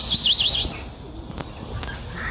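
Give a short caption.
A white cockatoo calling.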